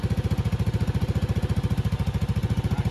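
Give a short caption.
Kawasaki dual-sport motorcycle's single-cylinder engine with its stock exhaust, running just after a cold start with a steady, rapid pulsing beat.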